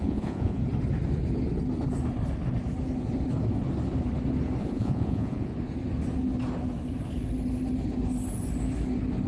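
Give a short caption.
Freight train cars rolling past at close range: a steady rumble of steel wheels on rail, with scattered clanks as the wheels pass.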